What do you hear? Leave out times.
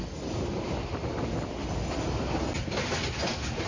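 Passenger train heard from an open carriage window: a steady rumble with wheels clacking over rail joints, and the Class M6 diesel locomotive at the head working hard up a steep incline.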